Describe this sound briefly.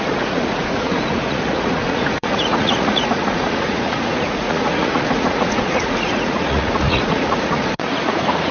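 Poultry clucking.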